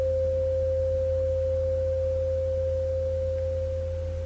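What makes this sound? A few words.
sine tone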